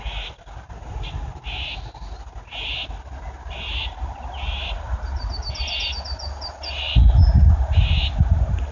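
Wind buffeting the microphone, much stronger from about seven seconds in, over short chirps repeated about once a second by a small animal in the meadow, with a brief quick run of high bird notes near the middle.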